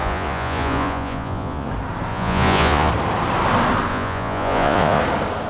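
Cars driving past on a road, each pass a swell of tyre and engine noise that rises and fades. The loudest passes come about two and a half seconds in and again about four and a half seconds in.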